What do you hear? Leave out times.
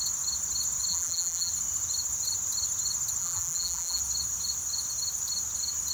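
Insects chirping outdoors.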